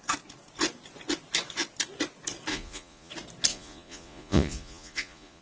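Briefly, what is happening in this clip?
Close-up eating sounds.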